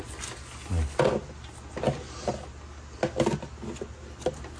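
Fresh ears of white corn being husked by hand: husks and silk tearing and rustling in short, irregular crackles, the loudest about a second in.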